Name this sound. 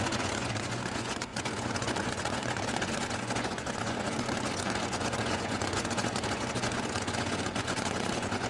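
dragster engine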